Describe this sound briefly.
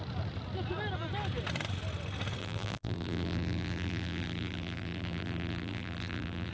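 Quad bike engines running, a steady low hum.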